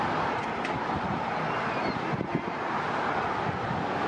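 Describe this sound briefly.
Steady roar of jet airliner noise from a Fiji Airways Airbus A350-900 that has just landed, mixed with road traffic, with a few engine hums rising and falling in it.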